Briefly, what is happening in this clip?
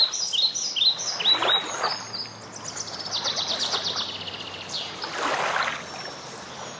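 A songbird sings runs of quick falling chirps.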